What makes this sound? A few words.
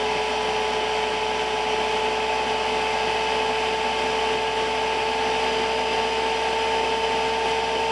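heater fan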